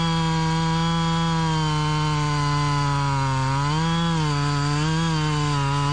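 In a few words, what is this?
chainsaw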